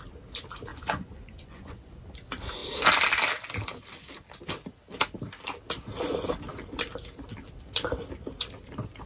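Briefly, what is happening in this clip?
Two people chewing and biting food while eating a rice and pork curry meal by hand: many short, sharp mouth clicks.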